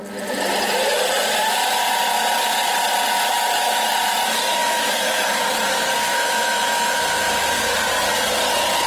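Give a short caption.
Milling machine driving an end mill through brass, a quarter inch deep.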